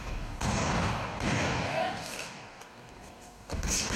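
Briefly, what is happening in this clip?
Strikes landing on a padded strike shield held by a training partner.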